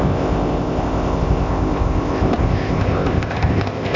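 New York City subway train (D train) running, heard from inside the car: a steady low rumble, with a few sharp clicks in the second half.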